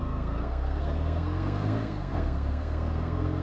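Motorcycle engine running under way, its pitch sinking, then climbing about halfway through as the throttle opens, and dropping sharply just before the end.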